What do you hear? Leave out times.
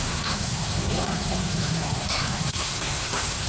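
Pork, beef and whole shrimp sizzling on a charcoal grill grate, with metal tongs clicking against the grate and food as pieces are turned.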